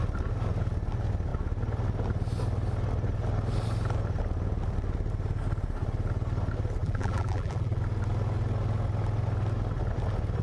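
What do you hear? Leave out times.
ATV engine running at a steady trail speed, an even low drone.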